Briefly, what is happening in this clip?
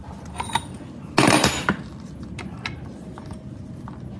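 Metal clicking and clinking from hand tools and parts on the crankcase of a vintage air compressor being taken apart.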